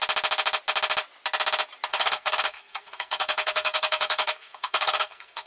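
Ball-peen hammer striking red-hot leaf-spring steel on a steel block anvil, fast blows with a metallic ring, in runs of about a second broken by brief pauses.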